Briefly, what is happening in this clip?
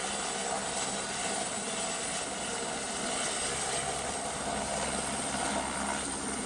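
Eurocopter AS350 B2 Esquilo helicopter running with rotors turning: a steady high turbine whine over the rotor's drone. Late on the low rotor sound grows fuller as the helicopter lifts off into a hover.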